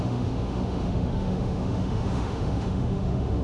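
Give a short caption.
Cadillac XT5 with its 2.0-litre turbo engine driving along a wet road: steady tyre and road noise with a low hum underneath.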